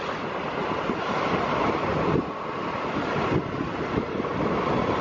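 Wind rushing over the microphone and road noise from a moving Yamaha NMAX scooter, steady and loud throughout.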